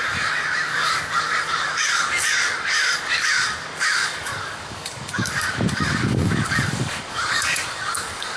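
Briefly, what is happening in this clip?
A large flock of American crows cawing, many birds calling over one another at once, with louder clusters of caws now and then.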